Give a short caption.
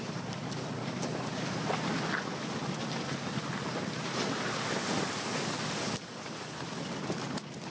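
1998 Jeep Grand Cherokee (ZJ) driving through mud puddles on a dirt trail: muddy water splashing against the body and windshield over the running engine, with wind on the microphone.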